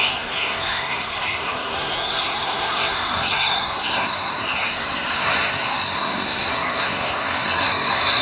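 Electric motors and propellers of a scratch-built depron twin-engine model flying boat, the Ross Islander, whining steadily in flight and growing a little louder about eight seconds in. Birds chirp faintly in the background.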